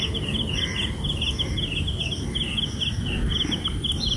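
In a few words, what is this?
insect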